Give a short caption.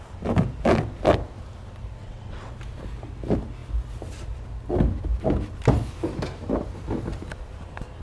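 A puppy's paws scratching and scuffing at a rug, as dogs do when digging to make a bed. The scratching comes in several quick bursts of a few strokes each, with short pauses between them.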